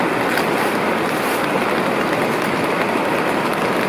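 Steady rush of a nearby river, with rain falling on a tarp overhead and faint scattered drop ticks.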